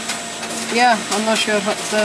This is Sandra Johnson and I talking about the differences between domestic knitting machines, hand knitting and industrial knitting machines. In the background, the shima machine churns on. This is where Sandra works as a linker; she also has a croft in Yell and her own flock of Shetland sheep. I loved meeting Sandra, who has a hand in every part of the wool industry here on Shetland, from growing the wool at the start, to seaming up knitted garments at the end.In this recording she also discusses her work as a freelance machine knitwear linker, and the work she did in this capacity. Recorded with Audio Technica BP4029 and FOSTEX FR-2LE.